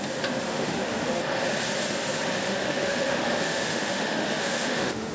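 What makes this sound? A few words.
wok cooking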